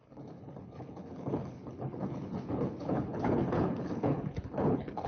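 A heavy wheeled case of 1-inch sockets being rolled across a rough concrete floor, its small wheels rumbling and the metal case rattling, with irregular knocks throughout.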